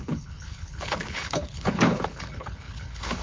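Knocks and clicks as a motor scooter's seat is unlocked and swung up, then handling and rustling inside the under-seat compartment, over a steady low rumble.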